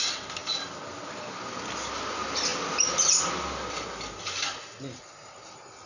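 Close rustling and rumbling handling noise as a lovebird keeper reaches into a cage and catches two lovebirds by hand. The noise swells in the middle, then dies away about four and a half seconds in.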